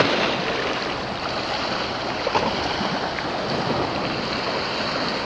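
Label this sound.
waves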